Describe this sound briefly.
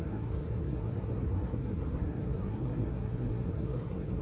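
Airbus A320-200 cabin noise: a steady deep roar of the engines and airflow around the fuselage, with faint steady whining tones over it.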